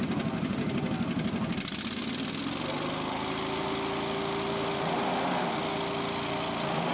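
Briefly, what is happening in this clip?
Rescue hovercraft's engine and fans running loud with a steady rush of air. The engine pitch rises and falls several times as it revs, and the craft moves off across the sand and mud.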